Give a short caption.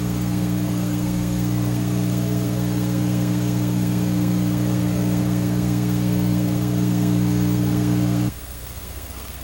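Steady electrical mains hum with a buzzy stack of overtones over hiss, slowly growing louder.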